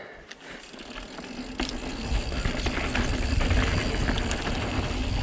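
Santa Cruz Megatower enduro mountain bike rolling fast down a hardpacked dirt trail: tyre noise on the dirt with light clicks and rattles from the bike. A low rumble of air and tyres builds from about two seconds in as speed picks up, with a brief scrubbing rush near the end.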